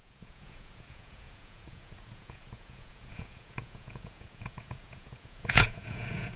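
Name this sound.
camera handling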